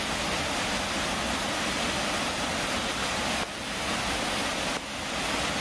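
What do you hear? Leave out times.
Steady, loud rush of a waterfall plunging onto rock and churning whitewater, dipping briefly a few times.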